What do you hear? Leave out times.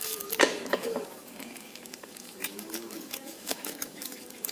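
A plastic parcel mailer being picked at, cut with scissors and torn open by hand: scattered crinkling and clicks.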